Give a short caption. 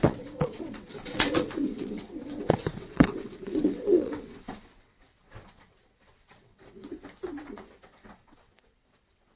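Horseman pouter pigeons cooing, low rolling coos repeated one after another.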